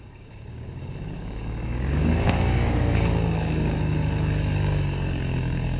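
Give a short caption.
Airboat's engine and propeller running low.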